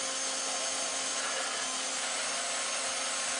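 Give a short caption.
Angle grinder grinding a weld seam down on a steel plate: a steady, harsh grinding in long runs.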